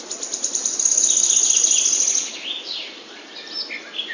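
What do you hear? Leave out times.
Songbirds chirping and singing.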